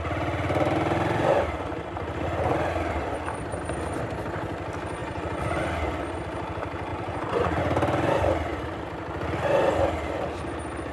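Motorcycle engine running at low revs as the bike creeps along a rough dirt track, swelling and easing in loudness several times.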